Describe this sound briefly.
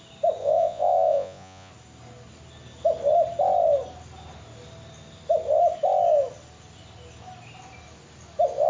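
Spotted dove (tekukur) cooing in repeated phrases.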